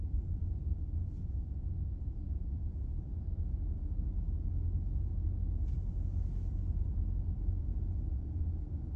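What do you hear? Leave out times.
Steady low rumble of a Toyota car heard from inside its cabin as it drives in traffic: engine and tyre noise.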